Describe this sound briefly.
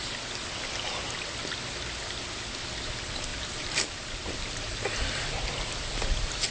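Steady outdoor noise of pool water lapping.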